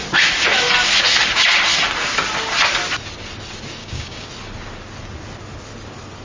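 A sponge scrubbing glazed wall tiles in quick back-and-forth strokes, about two a second, which stop about three seconds in.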